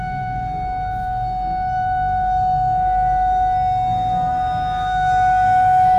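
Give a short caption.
Federal Signal 2001-SRNB rotating electromechanical outdoor warning siren sounding a steady single tone during a routine test.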